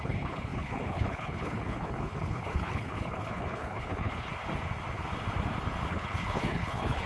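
New Holland combine harvester running steadily as it harvests swathed canola, with wind buffeting the microphone.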